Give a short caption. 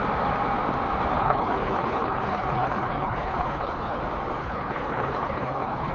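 Car driving slowly, heard from inside the cabin: steady engine and road noise, with a few faint ticks.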